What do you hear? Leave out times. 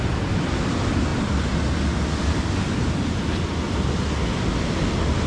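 Sea surf washing up the sand and breaking against rocks, swelling and easing as each wave comes in, with wind rumbling on the microphone.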